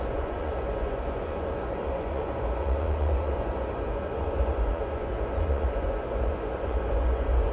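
Air conditioner running with a steady hum. A few faint clicks and a brief low bump come near the end.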